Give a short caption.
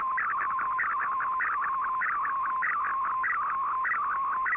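Shortwave MFSK64 digital-mode broadcast audio from a communications receiver: warbling data tones between about 1 and 2 kHz, broken by a steady 1 kHz tone and two short dropouts.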